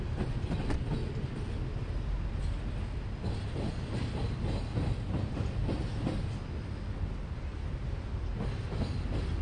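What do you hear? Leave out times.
Double-stack intermodal container train rolling past, its well cars making a steady heavy rumble with irregular clacking of wheels over the rail joints.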